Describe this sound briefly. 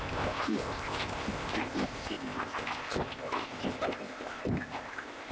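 Wind buffeting the microphone and choppy water slapping against the hull of a small aluminium boat, with irregular knocks.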